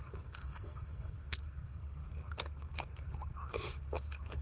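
A person chewing a mouthful of spicy papaya salad close to the microphone, with scattered short crunches and mouth clicks.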